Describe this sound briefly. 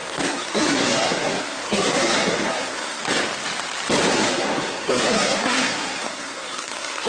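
Bright Star Thunder Bomb 100-shot 1.3G firework barrage firing its closing shots.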